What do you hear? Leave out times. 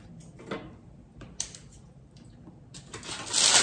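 Metal spatula scraping under baked meringue biscuits on a baking tray and setting them down on a wire cooling rack. A few light clicks come first.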